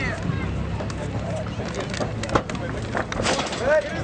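Shouting voices from the corners and onlookers over a cage fight, with several sharp slaps of strikes landing, the loudest about two and a half seconds in.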